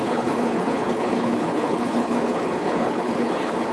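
A factory trawler's deck machinery running with a loud, steady drone and a constant low hum, while a cod end full of fish is worked aboard.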